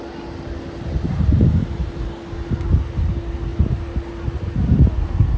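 Wind buffeting the phone's microphone in irregular low rumbling gusts, over a steady low hum.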